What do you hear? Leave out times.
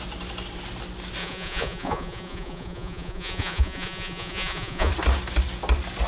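Stick blender being handled and lowered into a plastic pitcher of soap batter.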